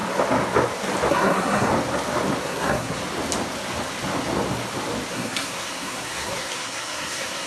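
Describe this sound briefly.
Steady heavy rain falling.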